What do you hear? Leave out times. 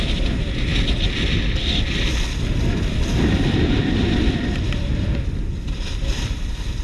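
Heavy wind rumble on the microphone of a moving skier, with skis hissing and scraping over groomed snow.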